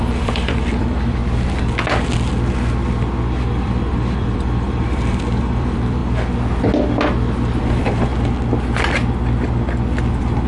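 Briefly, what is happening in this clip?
A handful of short clicks and knocks as a laptop's power adapter and cables are handled and plugged in on a wooden workbench.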